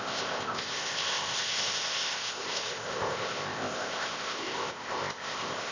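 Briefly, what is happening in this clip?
Small electric drum concrete mixer running with a batch of concrete inside: the motor hums under the hissing, pattering churn of gravel and sand tumbling in the turning drum.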